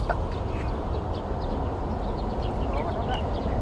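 Outdoor ambience: a steady low rumble and hiss, with faint short high chirps scattered through it.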